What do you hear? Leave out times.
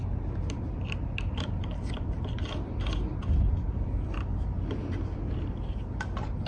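Scattered light clicks and ticks at irregular intervals from hands handling an electric scooter's front brake lever while threading the steel inner brake cable into it.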